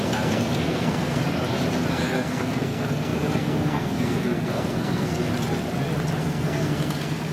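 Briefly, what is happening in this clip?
A motorboat engine drones steadily over the lake.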